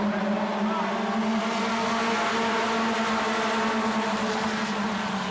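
A pack of short-track stock cars racing, their engines running at speed in a steady, loud drone that swells in the middle as the cars pass close by.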